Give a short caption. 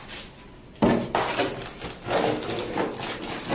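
Cardboard packaging being handled: box flaps and cardboard inserts rubbing, scraping and knocking in an irregular series of clicks and rustles.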